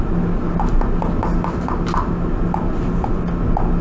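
A run of about ten small, sharp clicks and taps at irregular intervals as a plastic eyeliner pen and its cardboard box are handled.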